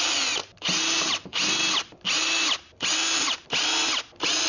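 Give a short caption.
Cordless drill backing screws out of a plastic battery case in about eight short full-speed runs, each starting with a rising whine and stopping sharply.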